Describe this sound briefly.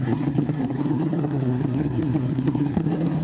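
150 cc drag-bike motorcycle engines idling steadily with an even, low engine note.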